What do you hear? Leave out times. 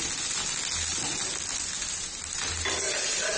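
A sweet dosa sizzling in oil on a flat non-stick pan, the hiss slowly fading.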